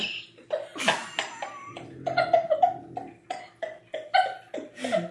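A woman laughing hard: breathy, wheezing laughter at first, then a run of short, high-pitched bursts of laughter, about three a second, in the second half.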